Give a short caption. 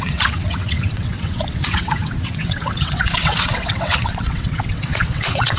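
Water trickling and splashing as a hand-held drag net full of catch is gathered and worked in shallow river water. Short, sharp drips and splashes come irregularly throughout, over a low steady rumble.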